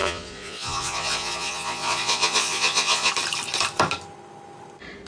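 Plastic spatula stirring a liquid yeast-and-egg mixture in a plastic bowl: a quick run of scraping clicks against the bowl for about three seconds, stopping with a knock about three and a half seconds in.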